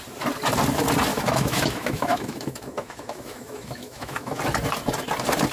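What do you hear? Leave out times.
Swill poured from a plastic bucket into a wooden trough.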